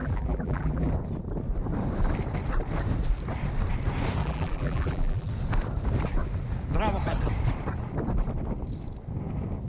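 Wind buffeting the microphone, a steady low rumble, with a brief human call about six and a half seconds in.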